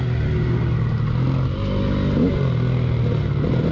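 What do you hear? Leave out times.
Off-road motorcycle engine revving up and down as the bike is ridden, heard from on board the bike. Its pitch rises and falls repeatedly with the throttle and gear changes.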